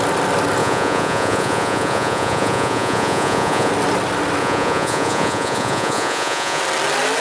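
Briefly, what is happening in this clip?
Drag-race car engines running loud at the starting line: a few revs rising and falling early on, a steady engine note as the cars stage.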